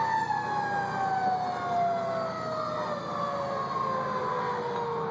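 Fire engine's siren heard from inside the cab: one long wail that winds slowly down in pitch, over the steady low rumble of the truck's engine.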